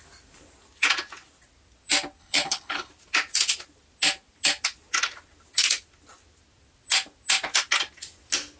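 Torque wrench on the connecting-rod cap nuts of a Chevy 350 small-block, giving sharp, irregular clicks, some in quick pairs or short runs, during a first low-torque pass of 25 to 30 ft-lb.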